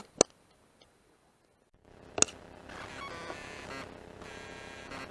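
Two sharp air-rifle shots, one about half a second in and another about two and a half seconds in, with near silence between them. After the second shot a steady background hum with faint tones sets in.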